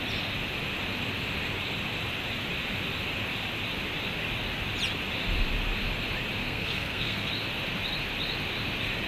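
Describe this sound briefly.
Steady hiss of tropical forest ambience, insects and running water, with a few short high bird calls over it.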